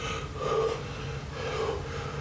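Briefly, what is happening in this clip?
A man breathing hard from exertion.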